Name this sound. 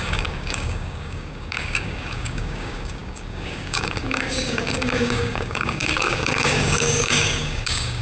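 plastic wrapper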